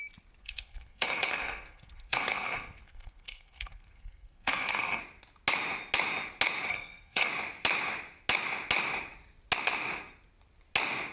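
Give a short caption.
A shot timer's start beep.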